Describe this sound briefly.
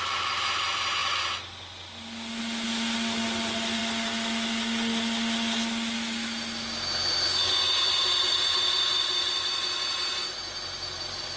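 Belt grinder running while a damascus steel blade is pressed against the abrasive belt in passes: a loud grinding hiss over the motor's steady hum, dropping away in short gaps between passes.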